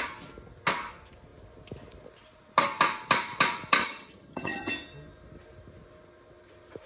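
Sharp metal blows struck on a steel exhaust muffler's casing, each with a short metallic ring: two single blows, then a quick run of five about three a second.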